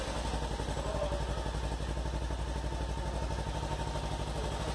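Kawasaki Versys-X 300's parallel-twin engine idling steadily through its stock exhaust, an even low pulse with no revving.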